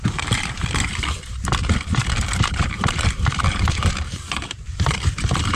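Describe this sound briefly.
Small handheld torch burning steadily as it heats the inside of a black poly well line to soften it.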